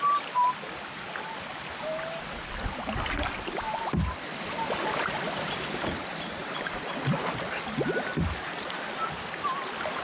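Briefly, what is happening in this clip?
Shallow river water rippling steadily around a moving canoe, with a few sharp knocks now and then.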